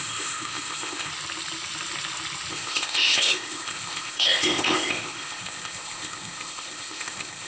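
Potato tikkis deep-frying in hot oil in a metal kadhai, a steady sizzle. About three and about four and a half seconds in come two louder, brief bursts of scraping and sizzling as a metal slotted spoon is worked in the pan.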